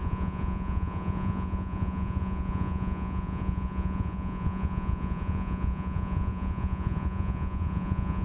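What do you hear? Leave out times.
Rotax 912 flat-four engine of a P&M Quantum flexwing microlight trike running steadily at climb power just after take-off, a constant drone with wind rushing over the microphone.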